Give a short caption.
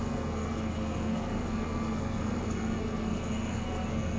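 Tractor engine running steadily, heard from inside the cab while driving across the field.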